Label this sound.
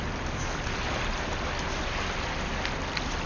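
background noise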